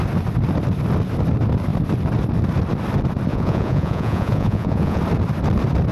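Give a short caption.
Steady low rumble of a vehicle driving on the road, heard from inside the cabin, with wind buffeting the microphone.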